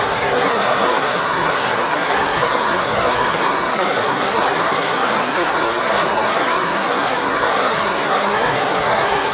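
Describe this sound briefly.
Steady rush of running river water, even throughout.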